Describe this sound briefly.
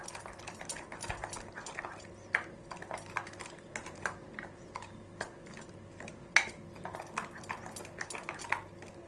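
Silicone spatula stirring a thick curd-and-semolina batter in a glass bowl, with irregular soft clicks and scrapes against the glass.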